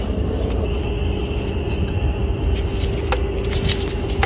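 Steady low outdoor rumble with a faint steady hum, and a few light clicks as the plastic valve-body selector rod is worked out by hand.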